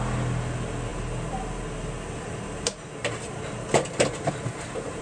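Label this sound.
kitchen utensils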